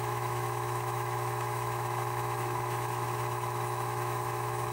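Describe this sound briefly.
A small motor humming steadily, with a few faint steady higher tones over it.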